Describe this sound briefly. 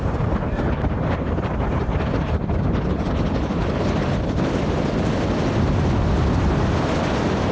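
Jaguar car driven hard over rough desert dirt: steady loud noise of engine and tyres on loose ground, with wind rushing over a microphone held out of the window.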